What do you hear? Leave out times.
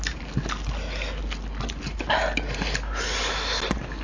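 Close-miked eating by hand: wet chewing and lip smacks, and rice and curry squished between fingers, with many small clicks and several short noisy breaths or sniffs.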